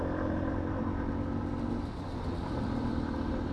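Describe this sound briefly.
Motorcycle engine running steadily under way, over a low rumble of wind and road noise.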